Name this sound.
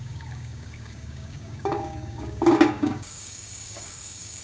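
water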